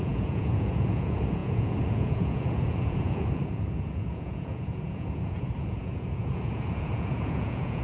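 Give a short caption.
Steady rumbling rush of a Shinkansen bullet train running, heard from inside the passenger cabin.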